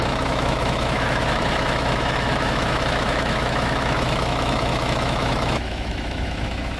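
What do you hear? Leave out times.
Scania R500 truck's 13-litre inline-six diesel idling steadily.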